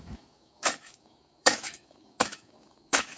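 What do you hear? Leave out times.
Hoe blade chopping into and scraping dry, clumpy soil: about a dozen irregular strikes.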